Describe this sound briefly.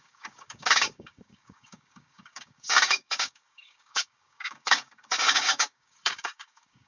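Sped-up garage work on a truck's underside: scattered clinks and rattles of metal tools.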